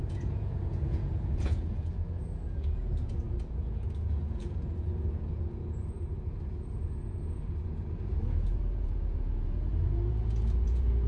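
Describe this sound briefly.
Inside a Scania N230UD double-decker bus on the upper deck: the diesel engine and drivetrain running under way with a heavy low rumble and scattered clicks and rattles of fittings.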